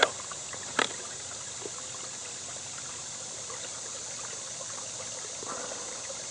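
A shallow woodland stream trickling gently over rocks, under a steady high hiss of cicadas. Two brief clicks about a second apart near the start.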